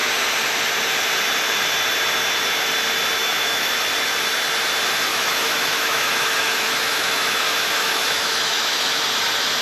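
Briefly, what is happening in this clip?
CNC router spindle running steadily as its bit carves lettering into a white-faced MDF board: a constant rushing hiss with a steady whine.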